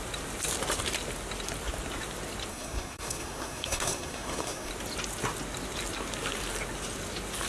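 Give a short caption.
Bare hands breaking up clods of dried, cracked mud and scooping the wet mud beneath, making scattered sharp cracks and crunches.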